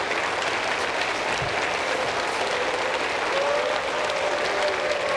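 Audience applauding steadily, many hands clapping, with a faint voice underneath.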